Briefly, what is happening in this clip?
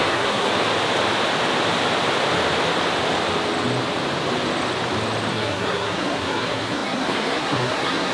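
Fast, swollen river rushing over rocks in rapids.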